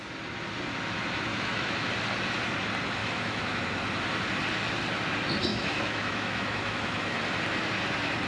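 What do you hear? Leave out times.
Diesel engine of a Hitachi Zaxis 350 crawler excavator running steadily as its hydraulic demolition boom is raised.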